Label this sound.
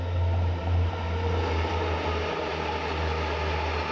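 diesel train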